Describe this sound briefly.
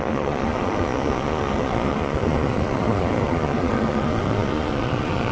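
Hi-rail excavator travelling along the track, its diesel engine running and steel wheels rolling on the rail.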